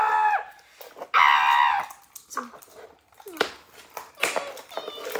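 Two loud, high-pitched wordless vocal cries, each under a second and about a second and a half apart, followed by a few softer, shorter vocal sounds.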